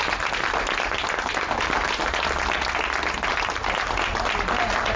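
A group of people applauding: many hands clapping, dense and steady throughout.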